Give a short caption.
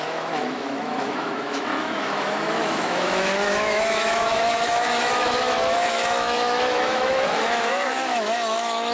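Ferrari 458 Challenge race cars' V8 engines accelerating out of a chicane, several cars at once.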